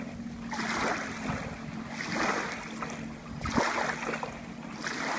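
Wave runner engine idling as a low steady hum, with irregular washes of sloshing water over it.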